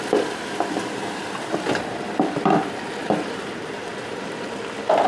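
Chopped onions and garlic sizzling steadily in hot oil in a pot while cubes of raw stewing beef are tipped in and pushed about, with several short sharp knocks of the container and wooden spoon against the pot.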